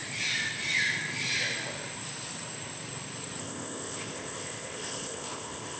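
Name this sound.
outdoor ambience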